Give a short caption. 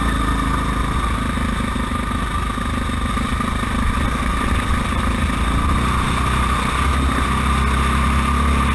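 Dirt bike engine running steadily under way on a gravel track, its note shifting a little up and down with the throttle.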